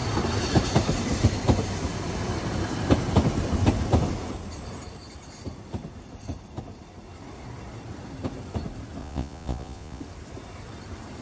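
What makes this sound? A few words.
steam train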